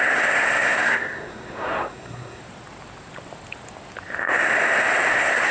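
Two long draws on a vape mod with a Kennedy-clone dripping atomizer and a 0.8-ohm kanthal coil: a hiss of air pulled through the firing atomizer, with a steady high tone in it. A short, softer breath, the exhale, comes between the two draws.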